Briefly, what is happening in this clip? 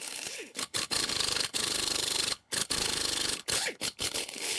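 Pneumatic impact wrench hammering in several bursts with short pauses, its pitch sweeping up and down as the trigger is worked. It is trying to break loose a Torx Plus bell-housing bolt on a 4L60E transmission that won't turn, and the bolt head is close to being stripped.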